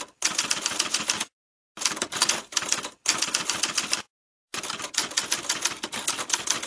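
Typewriter keys clacking in quick runs of strokes, broken by two brief pauses.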